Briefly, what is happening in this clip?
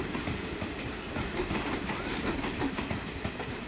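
Passenger coaches of an express train rolling past on the next track, their wheels clattering over the rail joints in a steady rhythmic clickety-clack as the train gathers speed.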